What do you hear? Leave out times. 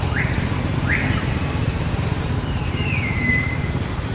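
Scattered high chirps and short rising whistled calls.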